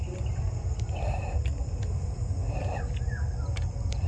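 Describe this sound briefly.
Steady high-pitched chorus of insects, unbroken throughout, with scattered short chirps and a low rumble beneath.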